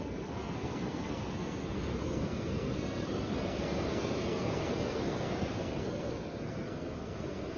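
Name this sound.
ocean surf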